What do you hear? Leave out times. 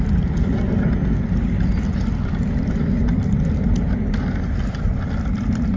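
Bicycles rolling along a concrete path: a steady low rumble with a few faint scattered clicks.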